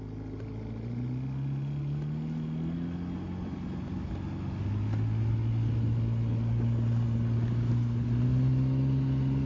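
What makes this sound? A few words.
outboard motor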